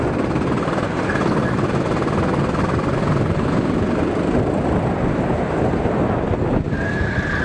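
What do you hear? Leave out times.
Go-kart engine running at speed, recorded on board the kart: a loud, steady, rapid chatter.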